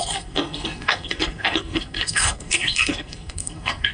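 Close-up chewing and mouth sounds of a person eating: a quick, irregular run of small clicks and smacks that eases off near the end.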